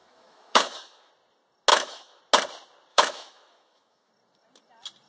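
Four pistol shots: one, then about a second later three more in quick succession, each followed by a short echo. Two faint clicks near the end.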